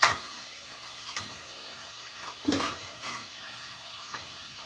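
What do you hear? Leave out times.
Kachoris deep-frying in a kadhai of hot oil: a steady sizzle.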